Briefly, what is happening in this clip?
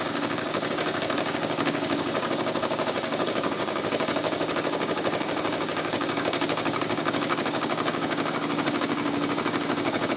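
Scorpion toy steam engine running steadily under steam from its vertical brass boiler: a rapid, even mechanical knocking from the little engine.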